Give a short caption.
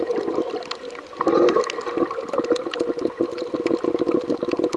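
Water heard underwater through an action camera's waterproof housing: a muffled rush and gurgle under a steady low hum, with many scattered sharp clicks and crackles.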